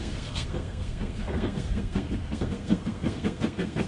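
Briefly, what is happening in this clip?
GWR 5521 (running as L.150), a small prairie tank engine, working hard as a banker.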